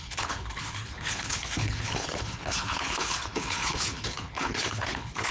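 US dollar bills rustling and crinkling as they are handled and shuffled by hand: a string of irregular, crisp rustles with small snaps.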